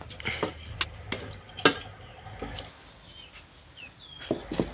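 Scattered clicks and knocks of a metal ladle against an aluminium cooking pot as liquid is spooned over rice. The loudest knock comes just under two seconds in, and two more follow close together near the end.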